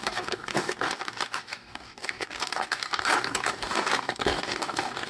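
Static-shielding anti-static bag crinkling as its seal is torn open and the bag is handled, with a short lull about two seconds in.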